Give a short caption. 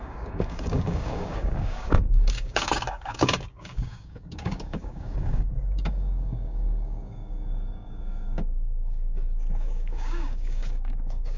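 Handling sounds in the cabin of a 2025 MG HS: scattered clicks, scrapes and knocks.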